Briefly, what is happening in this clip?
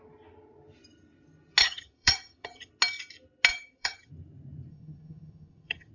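A run of sharp clinks.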